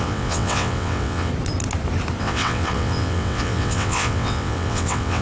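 About a dozen scattered, irregular clicks of laptop keys and mouse buttons being pressed, the sharpest about three seconds in, over a steady low hum.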